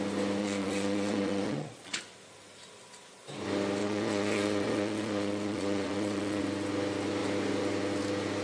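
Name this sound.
electric appliance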